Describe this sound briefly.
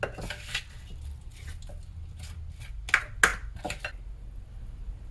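A spoon clinks and scrapes against ceramic dishes as a salad is tossed in yogurt dressing and served, in about a dozen scattered light knocks.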